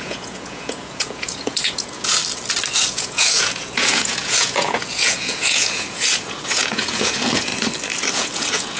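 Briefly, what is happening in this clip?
A person eating close to the microphone: chewing and biting with crunches, among scattered light clicks of chopsticks and a spoon on plastic food containers.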